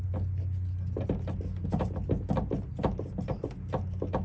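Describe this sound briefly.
Irregular small clicks and creaks of a screwdriver forcing a Phillips screw into a plastic push-pin clip on a truck's hood, over a steady low hum.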